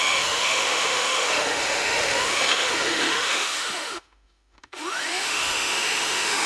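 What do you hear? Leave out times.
Cordless electric chainsaw cutting through a log, its motor whining with the pitch wavering as the chain works in the wood.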